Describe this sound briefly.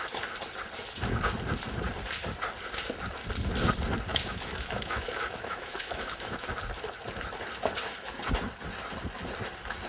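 A ridden horse's hoofbeats: a long run of soft, irregular hoof strikes on arena ground as it keeps moving forward.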